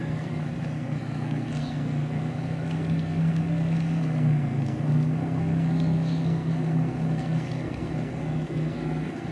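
Tower wakeboard boat's inboard engine running at speed, a steady low drone that swells louder about halfway through and then eases off a little.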